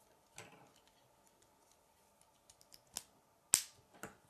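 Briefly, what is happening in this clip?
Plastic K'nex rods and connectors clicking as they are snapped together and handled.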